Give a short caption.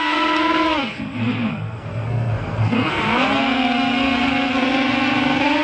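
Five-inch FPV quadcopter on a 3S battery, its brushless motors whining from the onboard camera, the pitch rising and falling with the throttle.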